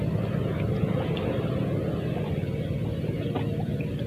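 Steady low rumble of wind on the microphone, with a few faint small clicks.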